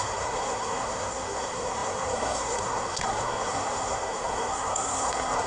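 Induction cooker switched on with a pan of water on its plate, its cooling fan running with a steady hum and hiss; two short clicks about three seconds apart.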